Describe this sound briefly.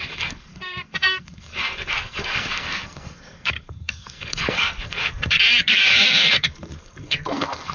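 A hooked pike being fought on a baitcasting rod from a kayak: reel and line working, with a couple of short buzzing pulls.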